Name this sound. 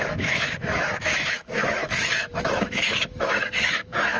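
paint scraper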